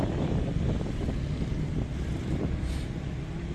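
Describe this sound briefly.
Road traffic on a busy city boulevard: motor vehicles passing in a steady low rumble.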